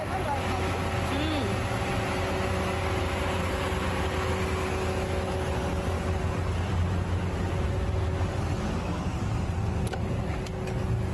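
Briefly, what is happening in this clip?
A GMC pickup truck's engine idling close by: a steady low hum that holds its level throughout.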